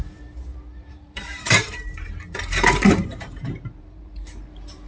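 Ceramic dishes clattering as a plate is taken out and knocked against other crockery, with a sharp clink about one and a half seconds in and a second cluster of clatters around three seconds.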